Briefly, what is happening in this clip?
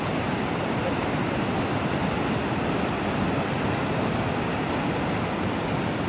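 Muddy floodwater rushing through a street in a steady wash of noise.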